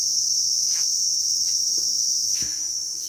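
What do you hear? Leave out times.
Steady high-pitched drone of insects chirring, with a few faint soft clicks and knocks.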